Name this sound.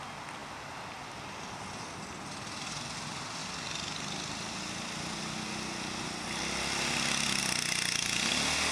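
go-kart engine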